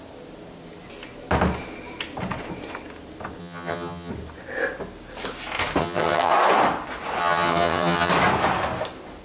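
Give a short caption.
Iced tea poured from a plastic pitcher into a glass of ice.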